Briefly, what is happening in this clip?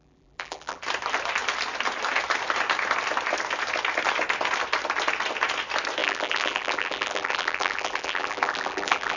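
Audience applauding: many hands clapping in a dense, steady patter.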